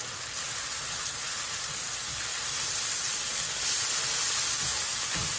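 Sliced onions and tomatoes sizzling as they fry in oil in a non-stick frying pan, stirred with a slotted spatula. The sizzle gets a little louder about three and a half seconds in.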